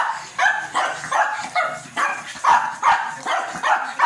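Small long-haired dog barking rapidly and repeatedly, about two sharp barks a second, excited by a live crab on the floor in front of it.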